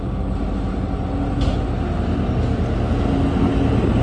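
Diesel locomotive of the iron ore train approaching slowly, its engine running with a steady low rumble that grows louder as it draws near.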